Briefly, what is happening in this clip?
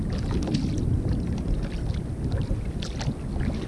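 Wind buffeting the microphone over a steady low rumble, with scattered light clicks and small water slaps against a kayak.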